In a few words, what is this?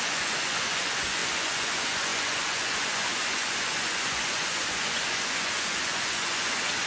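background hiss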